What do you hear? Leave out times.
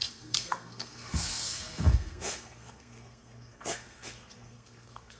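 Dog sniffing and snuffling through hay on a tray, rooting for hidden food: a run of short sniffs, rustles and mouth sounds.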